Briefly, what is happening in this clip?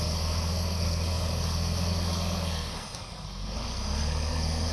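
A bulldozer's diesel engine running loud under load.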